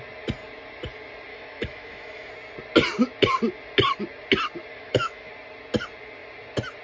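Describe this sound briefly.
A man coughing in fits from bong smoke.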